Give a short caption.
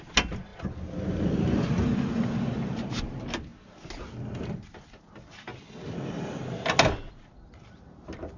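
A campervan's sliding side door being unlatched and rolled open along its track.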